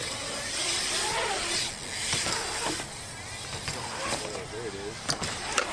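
BMX bike tyres rolling and carving on a concrete skatepark bowl, with two sharp clicks near the end as the bike knocks against the coping. Faint voices are heard in the background.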